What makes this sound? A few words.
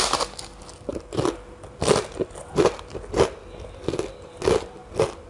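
cracker chewing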